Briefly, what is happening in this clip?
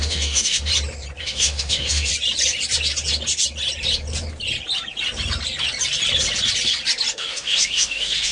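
A flock of budgerigars chattering and chirping nonstop, many birds at once, in rapid overlapping twitters. A low rumble comes and goes several times underneath.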